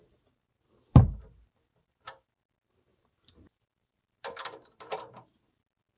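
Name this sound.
breaker bar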